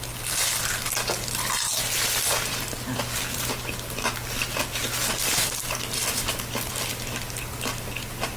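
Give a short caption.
Close-miked biting and chewing of a crispy fried spring roll, with irregular crunches throughout over a steady low hum.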